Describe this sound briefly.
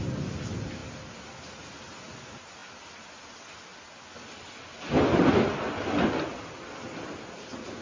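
Steady rain in a thunderstorm, with repeated rolls of thunder.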